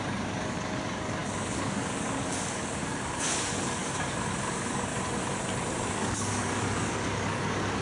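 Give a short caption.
A Keihan Bus airport limousine coach's diesel engine running close by amid city traffic, with a falling pitch early on as it slows. Several short, sharp hisses of released air come from its air brakes as it stands at the stop.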